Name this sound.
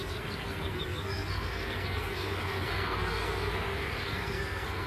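jet airliner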